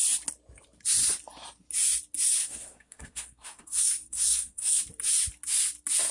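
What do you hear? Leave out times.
Plastic trigger spray bottle misting water onto houseplant leaves.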